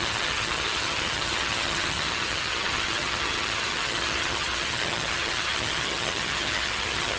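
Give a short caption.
Waterfall cascading down rock slabs.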